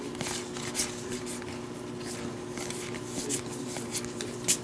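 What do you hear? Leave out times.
2020 Bowman baseball cards being slid and flicked one after another through the hands, a string of light, irregular clicks and rustles over a steady low hum.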